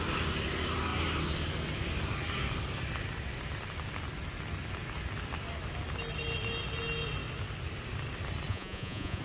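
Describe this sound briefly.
City street traffic on a rain-wet road: a steady low rumble of passing motorbikes and cars.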